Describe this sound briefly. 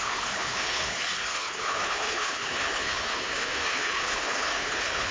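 Hose-fed gas blowtorch flame hissing steadily as it burns old paint off steel panels.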